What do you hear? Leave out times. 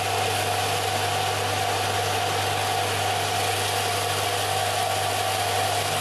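Bench belt-and-disc sander running steadily, with a rusty steel axe head held against the moving abrasive belt and ground to take out the rust pitting.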